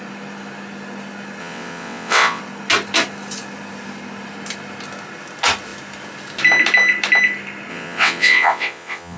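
A glass baking dish is set into a Toshiba steam oven range with a few clinks against the oven tray, the oven door shuts with a thud, and then the control panel gives a run of short beeps, then a few more, as the oven is set for baking.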